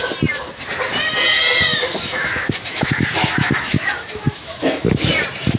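A cat meowing. The longest call rises and falls about a second in, among short knocks.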